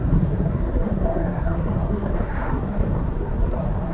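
Outdoor ambience: a steady low rumble with faint distant voices.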